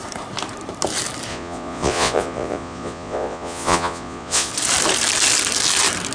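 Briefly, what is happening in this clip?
Packing material crinkling and tearing in irregular rustling bursts as a boxed replica lightsaber is unwrapped.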